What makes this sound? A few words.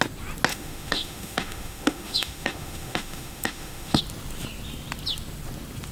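hatchet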